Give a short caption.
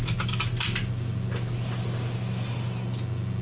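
Typing on a computer keyboard.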